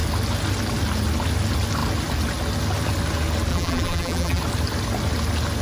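Flour-breaded chicken pieces frying in bubbling oil in a wok: a steady sizzle, over a low steady hum.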